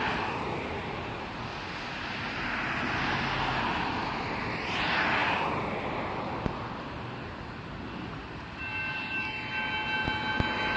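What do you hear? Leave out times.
Road traffic passing a railroad crossing.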